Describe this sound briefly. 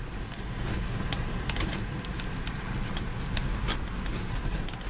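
Steady low rumble of a vehicle driving over a dirt road, heard from inside the cab.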